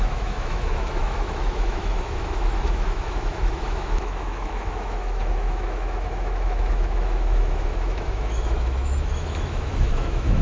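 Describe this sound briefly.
Steady low rumble inside a car's cabin: engine and road noise heard through closed, fogged windows.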